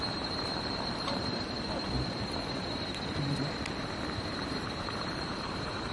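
Crickets trilling steadily in a high, even tone, with one sharp click about three and a half seconds in.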